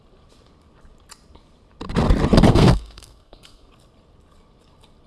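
Close-up chewing and biting into an Impossible Whopper burger, with a loud crunching stretch of about a second around two seconds in.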